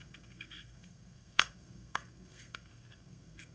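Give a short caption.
Scattered light plastic clicks around a Spectrafire electric fireplace heater.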